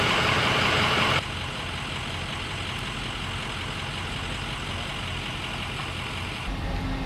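Steady outdoor noise of vehicle engines idling, with an even hiss over a low hum. The level drops abruptly about one and a half seconds in, and a deeper rumble comes in near the end.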